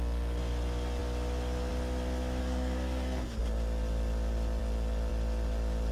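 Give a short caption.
Kawasaki Ninja 500's parallel-twin engine, heard close to its twin-carburettor intake and exhaust, pulling through the gears.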